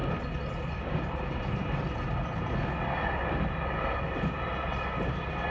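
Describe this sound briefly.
Diesel railcar running along snowy track, heard from inside the cab: a steady low rumble of engine and wheels on the rails with a faint, even whine over it.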